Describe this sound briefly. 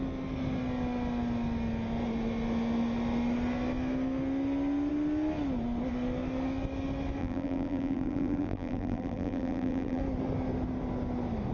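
Suzuki Bandit 600 N's inline-four engine pulling along at road speed, heard from the rider's seat with wind rush over it. Its note climbs steadily and drops abruptly several times.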